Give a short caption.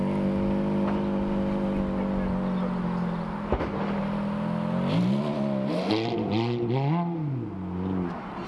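Ferrari F430's 4.3-litre V8 running loud as the car drives off.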